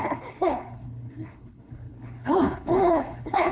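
An infant laughing in short, pitched bursts, three close together in the second half, in reply to a boy's drawn-out open-mouthed voice that breaks off right at the start.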